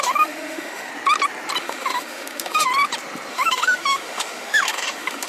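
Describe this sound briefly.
A young woman's talking, fast-forwarded several times over so that it comes out as high, squeaky, rapid chatter with no words to be made out.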